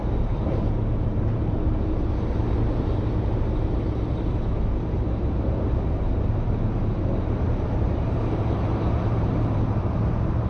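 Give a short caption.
Steady city street traffic noise with a continuous low engine hum, unchanged throughout.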